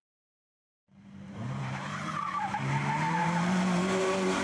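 Silence for about the first second, then a Peugeot 106 rally car's engine revving hard as it takes a corner, rising in pitch, with the tyres squealing.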